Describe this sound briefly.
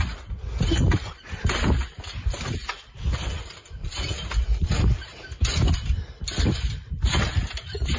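Repeated bouncing on a trampoline.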